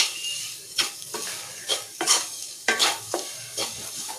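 Egg fried rice being stirred and tossed in a nonstick kadai on the stove: faint, short scraping strokes come roughly twice a second as the rice is turned over.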